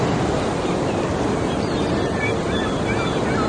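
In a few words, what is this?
ocean waves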